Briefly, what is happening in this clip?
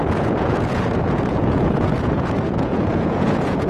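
Steady, loud wind buffeting a phone's microphone on a moving motorcycle, with the rush of road and traffic noise beneath it.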